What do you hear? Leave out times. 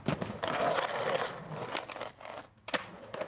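Skateboard sounds: a few sharp clacks of the board, a stretch of rough crunching noise.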